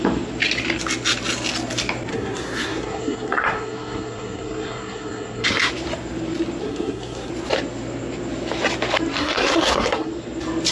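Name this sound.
frying fish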